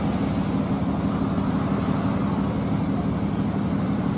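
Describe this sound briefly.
Bus horns sounding.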